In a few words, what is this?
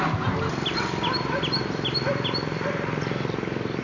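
bird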